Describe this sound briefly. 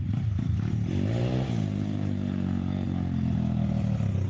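Pit bike's small single-cylinder engine running and being revved up and down several times, its pitch rising and falling with the throttle.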